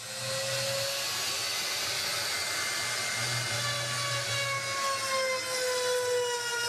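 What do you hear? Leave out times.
CNC router spindle cutting plywood with an end mill: a steady high whine over a rasping cutting noise.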